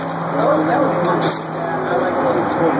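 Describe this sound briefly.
Indistinct conversation of several men talking over one another, no single voice clear.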